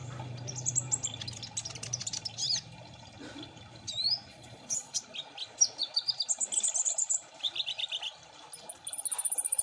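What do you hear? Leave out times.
Several kolibri ninja sunbirds singing together: a dense stream of overlapping high-pitched chirps, twitters and quick trills.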